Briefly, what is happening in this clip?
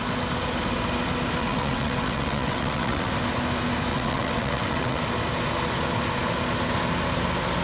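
Diesel engine of a 1995 International 4900 tandem-axle dump truck running steadily while the raised dump bed is lowered on its hydraulic hoist.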